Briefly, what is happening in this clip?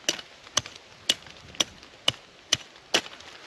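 Knife carving a freshly made persimmon-wood mallet, cutting away bark and wood in quick strokes.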